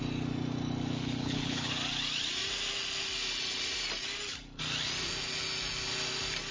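DeWalt cordless drill running a 1/8 inch bit into a steel greenhouse hoop tube to pre-drill purlin pilot holes. It drills in two runs, about four and a half seconds and then about two seconds, with a brief stop between them.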